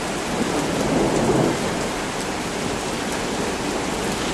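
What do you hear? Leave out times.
Steady rain from a sudden thunderstorm.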